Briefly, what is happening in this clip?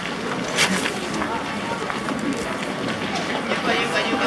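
Murmur of a large outdoor crowd, many people talking at once with no one voice standing out.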